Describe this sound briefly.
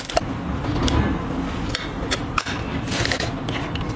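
Clear plastic press-on nail case handled close up, its hinged lid opened and closed: irregular sharp plastic clicks and taps, with scraping and rustling of the packaging.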